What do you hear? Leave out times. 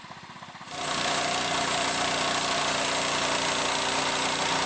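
Frontier OS18 portable band sawmill's small gas engine running while the band blade cuts through a white oak cant.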